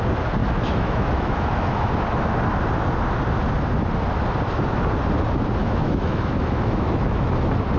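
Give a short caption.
Steady road noise from a car driving along: tyre and engine noise, low and even throughout, with no sudden events.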